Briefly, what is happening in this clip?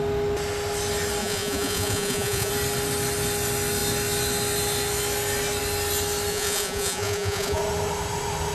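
Small table saw running with a steady whine while a dark wooden block is fed through its blade on a crosscut sled.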